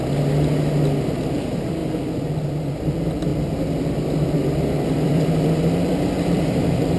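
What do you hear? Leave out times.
Jeep TJ engine running steadily as it drives slowly along a dirt trail, the engine note wavering slightly as the throttle changes.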